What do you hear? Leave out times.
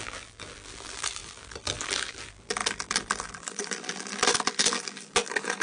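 Crumbly green slime being squeezed, kneaded and pulled apart by hands, making a constant stream of sticky crackles and small pops.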